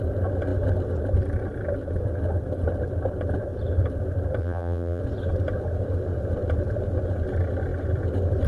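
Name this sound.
vehicle travel noise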